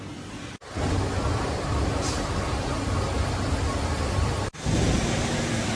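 City background noise dominated by a low, steady road-traffic rumble, cutting off abruptly twice as one recording gives way to the next. A quieter hall ambience comes before the first cut.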